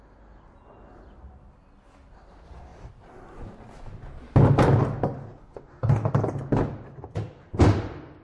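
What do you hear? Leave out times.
A series of loud, hollow thunks as a ride-on mower's spring-loaded rear discharge flap and plastic body parts are handled and the flap falls shut.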